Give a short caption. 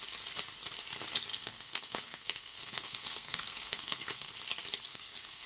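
Super-thin streaky bacon sizzling in a frying pan, a steady hiss full of small crackles and pops, while the rashers are turned over with tongs. The bacon is nearly cooked, shrinking as its fat renders.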